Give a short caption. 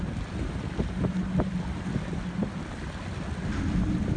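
Wind buffeting the microphone and water slapping against a small boat's hull at sea, over a low steady hum, with a few light knocks.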